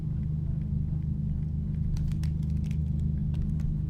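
Stylus of a Wacom Intuos Pro tablet tapping and scratching on the tablet's surface while drawing: a scatter of faint clicks, most of them between two and three seconds in, over a steady low hum.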